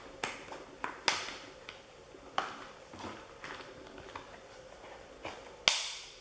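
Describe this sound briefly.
Handling noise as a plastic e-reader is pushed into a leather case and its elastic corner straps are pulled over the edges: a series of separate sharp clicks and taps.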